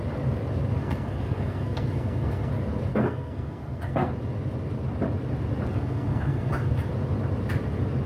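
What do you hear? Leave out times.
Indesit IDC8T3 condenser tumble dryer running with a steady motor and drum hum and occasional sharp knocks.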